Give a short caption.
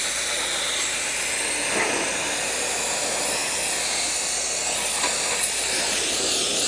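Pressure washer wand with a wet sandblasting adapter, spraying a steady jet of water and sand against a steel pickup truck frame to strip its rust and paint.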